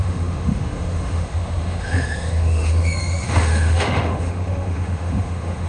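Diesel dump truck engine running steadily with its tipper bed raised, unloading soil and rock. Around two to four seconds in come a high wavering squeal and a brief rush of sliding material.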